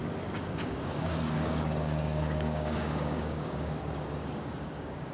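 A low engine hum swells and fades away again between about one and three and a half seconds in, steady in pitch, over steady outdoor background noise.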